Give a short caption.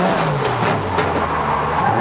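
Car engine heard from inside the cabin on a drift run, its pitch climbing and dropping again and again as the throttle is worked.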